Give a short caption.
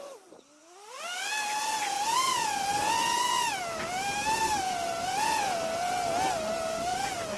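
6S FPV quadcopter's brushless motors whining, the pitch rising and falling with the throttle.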